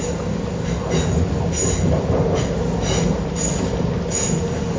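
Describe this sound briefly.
MTR Kwun Tong Line C-train heard from inside the carriage, rolling steadily along the line.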